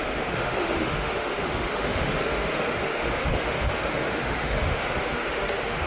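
Steady rushing background noise, with two soft bumps about three and a half seconds in.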